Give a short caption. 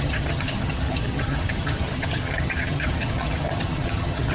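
Miniature schnauzer puppy chewing and gnawing a raw chicken drumstick: irregular small clicks of teeth on meat and bone.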